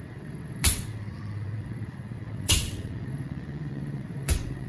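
Three sharp fist punches landing on a man's bare stomach, a little under two seconds apart, over a steady low hum.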